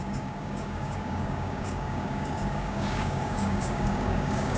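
Marker pen writing on a whiteboard: a run of short, faint strokes as small symbols are drawn.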